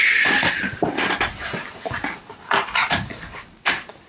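A long shushing 'shh' trailing off in the first second, then the rustling and several light knocks of a hardcover picture book being handled and its page turned.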